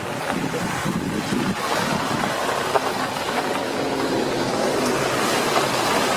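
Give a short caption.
Ferrari V12 engine running at low revs as the car drives slowly past.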